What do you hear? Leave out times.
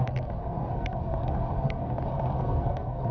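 Steady wind and rolling noise picked up by a camera mounted on a road bicycle's handlebars while riding, the tyres running on wet asphalt.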